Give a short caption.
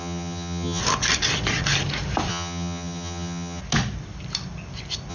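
Large knife cutting through a largehead hairtail behind the head on a wooden chopping board.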